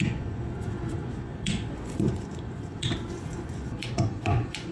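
Sharp metallic clicks and clacks from the paper cup machine's knurling unit as its cover is fitted and its steel parts are handled. A few single clicks are spaced out, then a quicker run of them comes near the end as the unit is worked by hand, a check that it still moves freely with the cover on.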